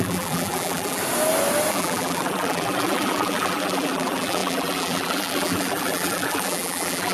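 Steady city road-traffic noise from a busy multi-lane boulevard, with cars and buses passing.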